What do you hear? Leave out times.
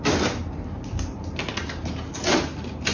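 Hands opening the plastic front panel and pre-filter of a Samsung air purifier: scattered, uneven plastic clicks, scrapes and rustles.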